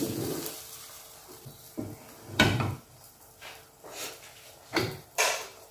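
Nonstick frying pan being shifted on the gas stove's grate, then a spatula knocking and scraping against the pan several times, the loudest knock about two and a half seconds in.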